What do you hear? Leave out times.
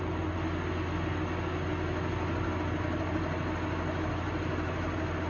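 Homemade Arduino-controlled CNC lathe running at about 700 rpm on its variable-speed drive while its tool takes a very light automatic turning pass along a steel bar. It makes a steady mechanical drone with a thin high whine.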